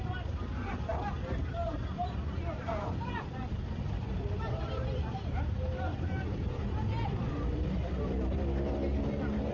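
Several people talking and calling out at once in short, overlapping bursts, over a steady low vehicle rumble. From about seven and a half seconds in, a droning tone joins and slowly rises in pitch.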